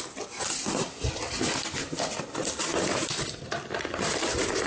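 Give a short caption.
Cardboard box flap and packing tape being pried and torn open by hand: a run of irregular rustles, scrapes and tearing crackles of paperboard.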